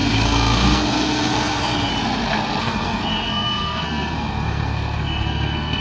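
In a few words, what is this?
backhoe loader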